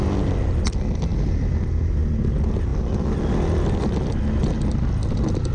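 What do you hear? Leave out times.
Small single-cylinder motorcycle engine running on a dirt trail, its revs rising and falling as the rider works the throttle, with wind buffeting the microphone. A few sharp knocks come through over bumps.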